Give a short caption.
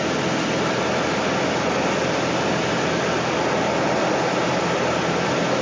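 Pitts biplane's piston engine and propeller running steadily in flight, heard from inside the cockpit under a constant rush of air.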